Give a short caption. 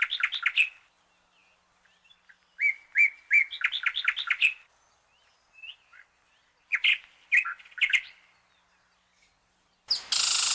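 Indian palm squirrel calling.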